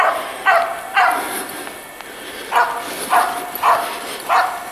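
Karelo-Finnish Laika barking steadily, about two barks a second: three barks, a pause of about a second and a half, then five more. It is the bark of a hunting laika holding game birds, here black grouse.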